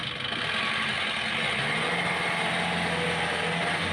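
Odong-odong tourist train's tractor engine running as it pulls its carriages past. Its pitch rises about one and a half seconds in, holds steady, and falls back near the end.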